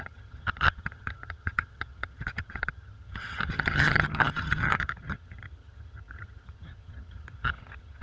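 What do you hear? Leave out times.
Rubbing, rustling and knocking handling noise from a chest-mounted action camera moving against the wearer's clothing while walking.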